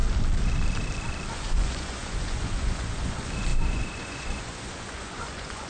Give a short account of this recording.
Record by : Alexandros Hadjitimotheou